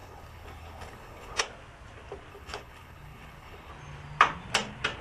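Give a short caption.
Sharp metallic clicks of jumper cable clamps being worked onto the lawn tractor's battery terminals.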